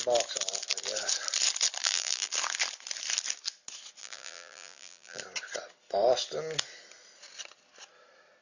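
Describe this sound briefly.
A foil trading-card pack being torn open and crinkled.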